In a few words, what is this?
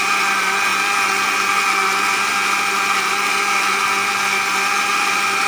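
blender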